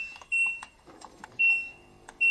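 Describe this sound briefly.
Key-press beeps from an LG WD-10600SDS washing machine's control panel in service mode.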